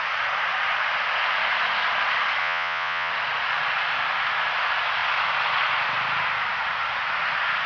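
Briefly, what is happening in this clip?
Steady road traffic noise from dense, slow-moving rush-hour traffic, mostly motorcycles with cars and buses among them.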